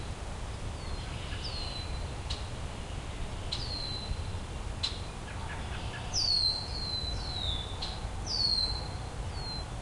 spring bird songs and natural park noise recorded just outside of Philadelphia, PA, USA, in May 2020.